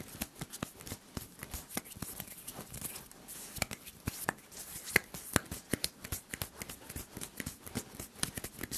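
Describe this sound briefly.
ASMR hand sounds: palms and fingers rubbing and brushing together close to the microphone, making a dense run of crisp skin-on-skin rustles and small clicks.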